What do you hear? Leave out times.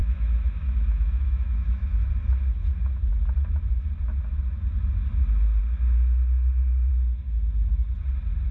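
Fendt 512 tractor engine running with a deep, steady rumble.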